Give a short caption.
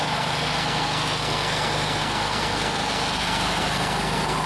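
1956 Volkswagen Beetle's 40 hp 1200cc air-cooled flat-four engine running as the car is driven, heard from inside the cabin.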